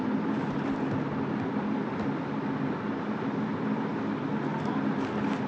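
Steady low hum, as of a small motor or appliance running, with a few faint clicks about half a second in and again near the end.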